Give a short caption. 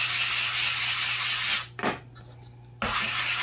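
A small wooden puzzle piece rubbed by hand back and forth on a sheet of sandpaper, softening its sharp edges.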